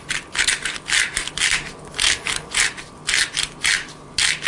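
Pepper mill grinding black peppercorns, twisted by hand: a steady run of short crunching rasps, about three a second.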